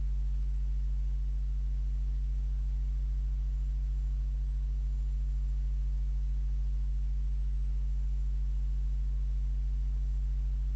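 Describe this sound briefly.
Steady electrical mains hum, a low drone with overtones, over a faint even hiss and a thin high tone that wavers slightly.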